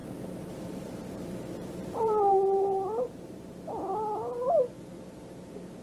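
Two drawn-out meow-like cries over steady cassette tape hiss and hum: the first held at one pitch for about a second, the second shorter and wavering, rising at its end.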